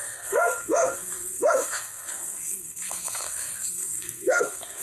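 A dog barking in short single barks: three in the first two seconds, then a pause, then two more near the end.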